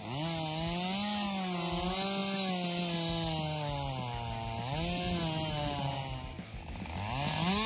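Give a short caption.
Two-stroke gas chainsaw running at high revs while cross-cutting a log. Its engine note sags each time the chain bites into the wood and climbs again as it frees, several times over.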